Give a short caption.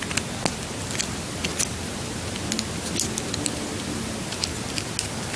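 Plastic Lego Technic pieces clicking and rattling as they are handled and pressed together, with scattered sharp clicks and rubbing close to the microphone.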